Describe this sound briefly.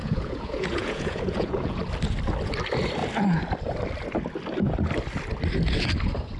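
Kayak paddle strokes and water splashing irregularly against a sit-on-top tandem kayak's hull as it moves through open sea, with some wind on the microphone.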